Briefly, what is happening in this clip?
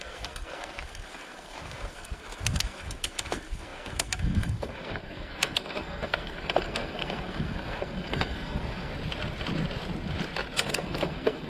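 Mountain bike ridden over a rough dirt trail: tyre and ground noise with frequent short rattles and knocks from the bike, over an uneven low rumble.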